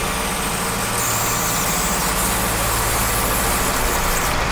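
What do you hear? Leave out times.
Narrowboat's diesel engine running steadily at low revs, a constant low hum.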